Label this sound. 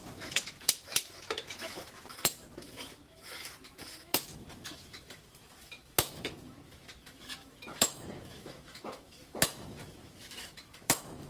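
hammer on anvil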